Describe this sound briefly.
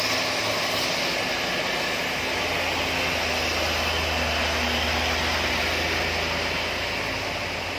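Diesel engines of a Mercedes-Benz OH 1626 coach and heavy trucks running through a tight hairpin bend, a steady dense engine noise.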